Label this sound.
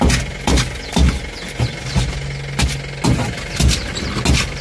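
windshield glass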